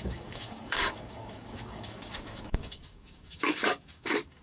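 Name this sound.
angle grinder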